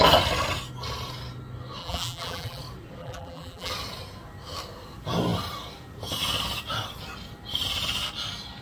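A person snoring, a string of harsh snorts and gasping breaths about one every second or two, typical of obstructive sleep apnea.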